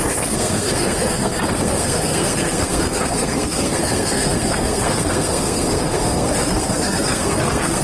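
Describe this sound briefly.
Steady, loud running noise of a passenger train heard from on board, a continuous rumble with wind buffeting the microphone.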